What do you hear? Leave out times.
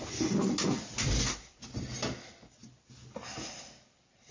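Screws being driven into a metal hard-drive cage with a hand screwdriver: scattered small clicks and scrapes of metal on metal.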